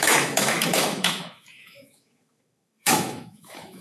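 A run of sharp hand claps ringing in a large hall, fading out about one and a half seconds in. After a pause, a single sharp knock with echo comes just after three seconds.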